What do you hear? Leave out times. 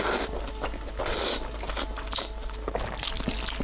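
Close-miked eating of stir-fried wide glass noodles (lapi): several loud slurps of noodles, with wet chewing and small mouth sounds between them.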